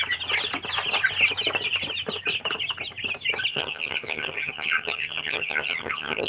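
A flock of young Barred Plymouth Rock chickens and chicks peeping and clucking continuously as they feed, with rapid short taps of beaks pecking at the feed trays.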